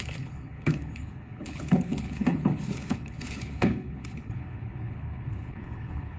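Handling sounds as a baking-paper-lined tray of buns is slid into a small countertop oven: a run of sharp clicks and light knocks with some paper crinkling, bunched together in the middle, with a last knock a little after three and a half seconds in.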